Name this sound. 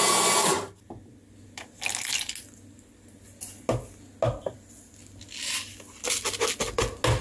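coffee grinder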